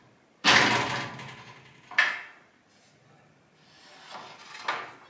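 Handling sounds of a rubber hose being worked off its fitting with pliers: a sudden scraping pull about half a second in that fades over a second, a short sharp click a little later, and a softer rubbing of the hose near the end.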